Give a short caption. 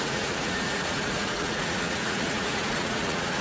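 Sawmill machinery running steadily: a loud, even mechanical din with a constant low hum.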